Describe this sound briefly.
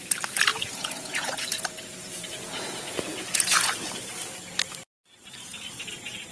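Muddy water sloshing and splashing irregularly as a macaque wades and paddles in a shallow puddle.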